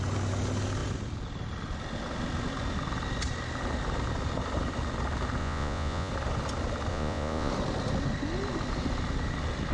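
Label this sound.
motorcycle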